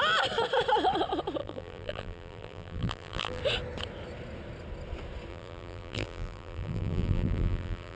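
Board wheels rolling over rough concrete, a low rumble that swells as a rider passes close near the end. Earlier, a loud wavering pitched squeal or cry lasts about a second and a half, followed by a few sharp clacks.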